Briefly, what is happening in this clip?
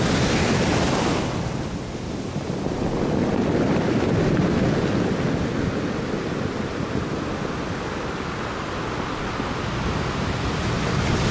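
Sea water sloshing and lapping against a camera held at the surface, with wind on the microphone.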